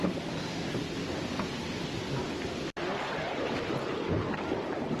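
Steady rushing wind noise across the microphone on an open ship's deck, with a brief dropout about three seconds in.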